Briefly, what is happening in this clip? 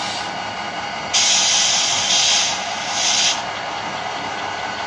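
Model locomotive's DCC sound decoder playing through its small speaker: a steady running sound broken by bursts of hissing.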